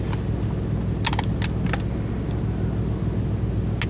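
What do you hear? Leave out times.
Scattered sharp crackles and clicks of plastic snack packets being picked up and handled.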